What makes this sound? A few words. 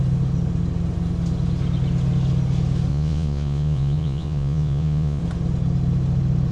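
hum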